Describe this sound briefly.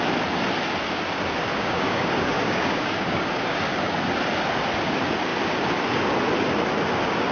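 Small sea waves breaking and washing up a sandy beach: a steady surf wash.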